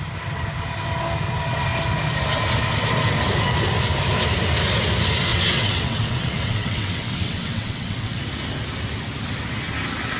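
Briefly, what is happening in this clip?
Freight train passing at close range, led by an EMD SD60 diesel locomotive.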